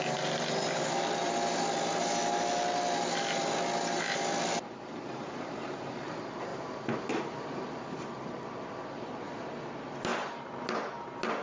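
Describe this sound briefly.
Bench grinder running with a steel bayonet blade pressed against the wheel: a steady grinding hiss over a wavering hum.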